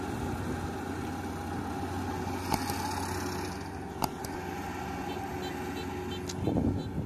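Rice combine harvester's engine running steadily while it harvests. There are two sharp clicks about two and a half and four seconds in, and a louder, rougher stretch near the end.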